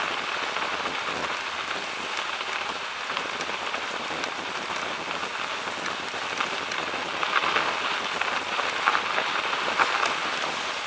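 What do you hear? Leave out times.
Bicycle tyres rolling over packed snow.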